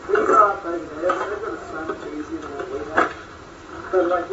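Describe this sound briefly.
Muffled, unintelligible voices from a VHS home video playing through a television's speaker and picked up by a phone. The sound is thin and narrow in range, with a few short clicks.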